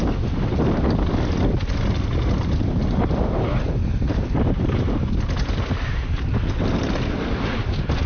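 Mountain bike riding fast down a dirt singletrack: wind rushing over the microphone over a steady low tyre rumble, with frequent sharp clicks and rattles as the bike goes over bumps.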